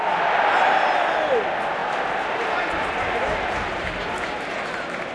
Football-match Crowd Cheer Ambience .stereo
Starts and builds with a cheer that is rather distant.
Recording of the football game at Wimbledon Stadium, sitting in the upper stands so the main body of the cheering crowd is rather distant leading to some losses in the high frequency bands.
Recorded in stereo with spaced A/B Omni
soccer, cheers, fans, shouting